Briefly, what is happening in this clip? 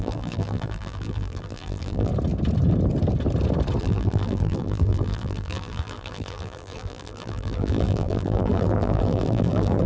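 Wind buffeting the microphone over the low rumble of a dog cart's wheels rolling on an asphalt lane.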